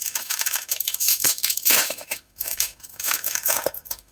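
Wrapper of a Hoops hobby pack of basketball cards being torn open and crinkled: two spells of crackling rustle, with the loudest rip just under two seconds in.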